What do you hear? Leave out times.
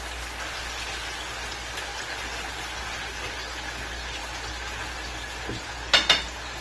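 Beef pieces frying in very hot oil in a skillet, a steady sizzle, being turned with metal tongs.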